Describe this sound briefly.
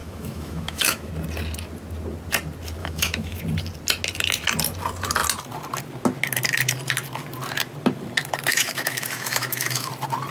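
Clear slime being worked out of a plastic jar and pressed and kneaded with the fingers, giving a steady run of sharp clicks and pops.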